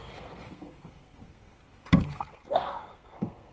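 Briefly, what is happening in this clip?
A hooked bass splashing and thrashing at the surface beside an aluminum jon boat as it is reeled in.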